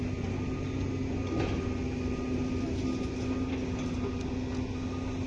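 Heavy diesel machinery running steadily at a demolition site, a constant engine hum, with a faint high beeping tone that comes and goes, like a reversing alarm.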